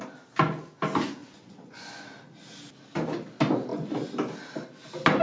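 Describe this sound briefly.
Wooden vanity drawers and cabinet doors being pulled open and pushed shut, over and over, with many separate knocks and sliding scrapes.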